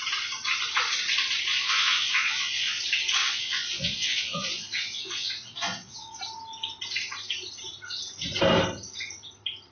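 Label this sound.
water tap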